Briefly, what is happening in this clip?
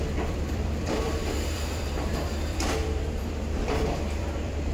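Passenger coaches rolling past, their wheels clacking unevenly over rail joints above a steady low rumble.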